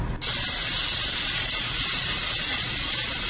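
Aerosol cooking spray hissing in one long steady spray that starts under half a second in, greasing a glass baking dish.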